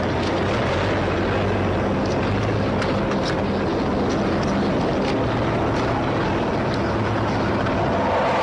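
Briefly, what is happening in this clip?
Loud, continuous roaring rumble of a film's disaster-scene soundtrack, vehicle-like.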